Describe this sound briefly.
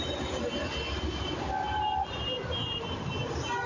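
Container freight train crossing a rail bridge overhead: a steady heavy rumble of wagons with high wheel squeals that come and go. Road traffic passes beneath, with a couple of short horn toots.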